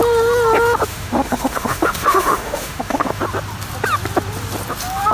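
Pullets (young hens) clucking and calling as they forage. A long held call comes in the first second, then a scatter of short clucks, and a rising call near the end.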